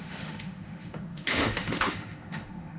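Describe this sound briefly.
Loose wires and connectors rustling and clicking as they are handled in the engine bay.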